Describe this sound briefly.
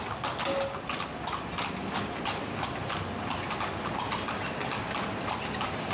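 Carriage horse's hooves clip-clopping at a walk on a paved street as it pulls the carriage, a continuing run of hoofbeats.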